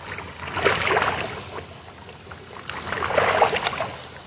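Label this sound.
koi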